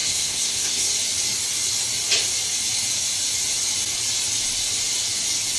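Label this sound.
hiss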